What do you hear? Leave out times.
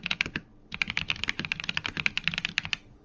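Continuous typing on a Monsgeek M3 mechanical keyboard fitted with YUNZII Milk linear switches, lubed from the factory: a dense stream of key strokes with a few short pauses.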